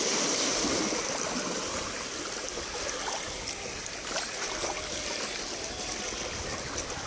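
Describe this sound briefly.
Shallow water running and trickling among rocks, a steady hiss, with a few faint knocks and clicks.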